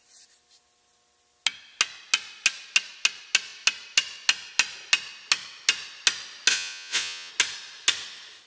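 Hammer tapping a chilled John Deere 318 mower-deck spindle down into the new greased bearings of its hub, a press fit. About twenty evenly spaced taps, roughly three a second, each ringing briefly, begin about one and a half seconds in after some light handling noise.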